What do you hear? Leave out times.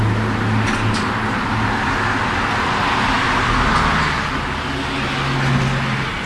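Steady background vehicle-engine noise with a wavering low hum, plus a few faint clicks from a plastic fuel pump module being pried apart by hand.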